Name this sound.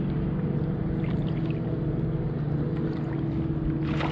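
motor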